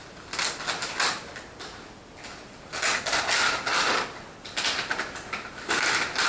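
Hands rummaging through a cardboard box of packing peanuts and pulling out wrapped items: irregular rustling and crinkling, louder about three seconds in and again near the end.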